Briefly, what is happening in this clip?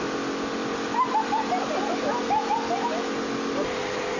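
Pressure washer running, its water jet hissing steadily against a wall over the steady hum of its motor.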